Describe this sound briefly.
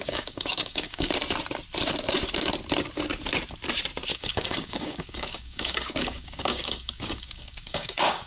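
Cardboard box and paper packaging handled with rubber-gloved hands: irregular rustling, crinkling and sharp clicks and scrapes as the box is opened and its cardboard insert and contents are pulled out.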